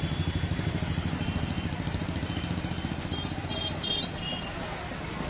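A vehicle engine running close by, with a rapid low pulsing, loudest about half a second in and fading away over the next few seconds.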